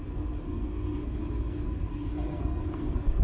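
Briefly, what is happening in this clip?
The compressor of a 1994 Goodman 5-ton heat pump is running with a steady hum and low rumble.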